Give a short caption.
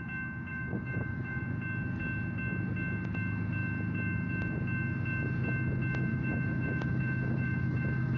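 Railroad crossing warning bell ringing steadily.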